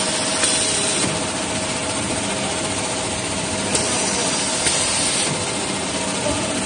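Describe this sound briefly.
Automatic maxi roll tissue band saw cutting machine running with a steady hum and whine.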